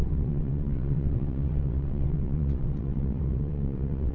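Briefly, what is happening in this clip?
Car driving steadily at road speed: a continuous low rumble of tyres on asphalt and engine.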